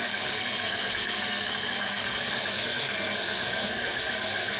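KitchenAid tilt-head stand mixer running steadily, its beater churning cake batter in a stainless steel bowl.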